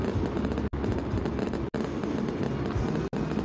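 Aerial fireworks going off in a dense, continuous barrage of bursts and crackling. The sound cuts out for an instant three times.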